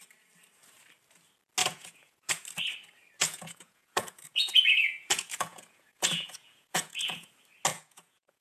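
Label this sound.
bulbul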